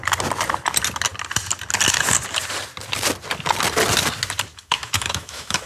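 An irregular run of small metallic clicks and rattles from rope-access hardware, carabiners and a rope descender, being handled while the rope is fed into the descender.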